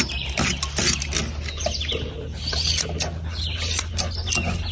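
Grooming shears snipping and a metal comb working through a dog's long coat: scattered sharp clicks at an uneven pace, over a steady low hum.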